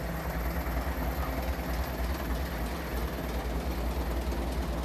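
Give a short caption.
Leyland diesel engine of a vintage London Routemaster double-decker bus idling steadily.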